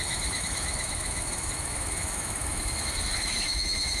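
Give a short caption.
Animal chorus of several high, steady trills overlapping, swelling and fading in turn, over a low rumble.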